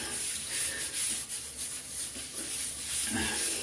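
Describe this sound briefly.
Hands rubbing shaving cream into a wet scalp: a continuous soft rubbing of lather against skin.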